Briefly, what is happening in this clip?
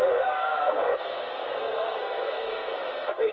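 Indistinct speech, thin and narrow-sounding like a voice coming over a phone or small speaker, running on with short pauses.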